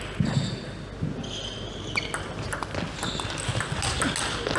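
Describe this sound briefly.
Table tennis rally.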